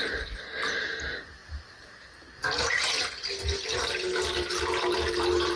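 Water poured from a plastic pitcher into a stainless steel dog bowl, splashing as it fills; the pour starts about two and a half seconds in after a short lull and runs steadily from there.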